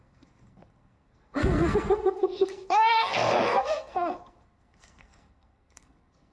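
Young child laughing: two high-pitched bursts of quick, pulsing laughter starting about one and a half seconds in and dying away a little after halfway.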